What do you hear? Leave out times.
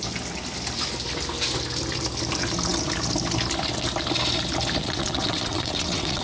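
Pot of fish sancocho broth simmering on the stove, a steady bubbling of liquid, with a few light clicks of a knife as the chopped herbs are moved from the cutting board into the pot.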